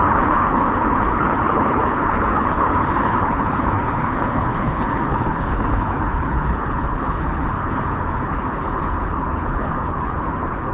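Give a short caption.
Road traffic noise.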